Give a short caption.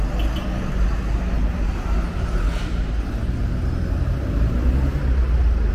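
Busy city street traffic.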